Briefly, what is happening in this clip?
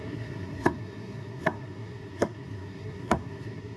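Steel cleaver knocking on a wooden chopping board as a carrot is sliced into strips.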